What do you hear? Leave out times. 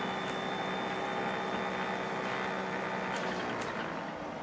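Alexander Dennis Enviro 400H hybrid double-decker bus heard from inside while accelerating.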